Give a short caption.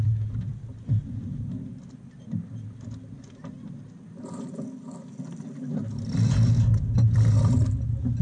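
Wind buffeting the microphone aboard a sailing yacht under sail.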